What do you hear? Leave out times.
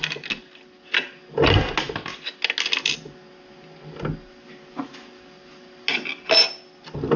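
Homemade murrini cutter chopping a glass cane into murrini slices.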